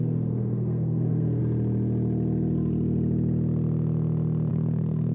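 Smart ForTwo 451's three-cylinder engine idling steadily with its exhaust removed, running open behind the catalytic converter and noisy.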